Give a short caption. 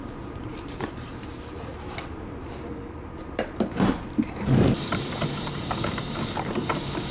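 Coffee being made.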